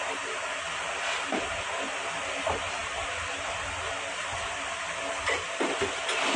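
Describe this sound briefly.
Light, scattered knocks and taps of a hard plastic battery lid being set onto a tubular battery box and pressed into place, over a steady faint hiss.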